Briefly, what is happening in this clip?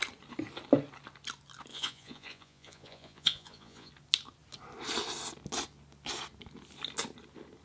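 A person chewing and biting food, with crunching and scattered short mouth clicks at irregular intervals, while eating vegan curry with onion basmati rice.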